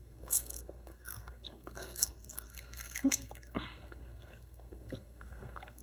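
A child chewing marshmallow with her lips smacking: faint, scattered wet smacks and clicks at irregular intervals, the strongest about three seconds in.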